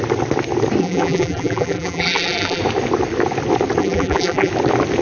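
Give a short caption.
A pot of thick vegetable stew boiling over a wood fire, a dense, irregular run of small bubbling pops.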